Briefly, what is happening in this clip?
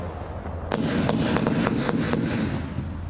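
Absolute Fireworks Blue Paradise firework cake firing.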